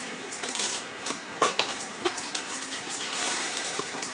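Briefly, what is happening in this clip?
Plastic model-kit parts being handled in and over a cardboard kit box: a few light clicks and faint rustling over a low hiss.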